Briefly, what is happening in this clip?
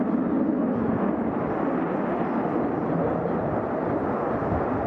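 Eurofighter Typhoon's twin jet engines running at display power, a steady, even rush of noise with no breaks.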